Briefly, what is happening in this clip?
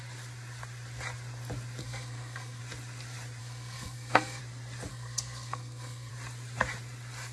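Wooden spatula stirring chicken and ginger in a metal wok, with irregular sharp knocks against the pan over a light sizzle of frying. A steady low hum runs underneath.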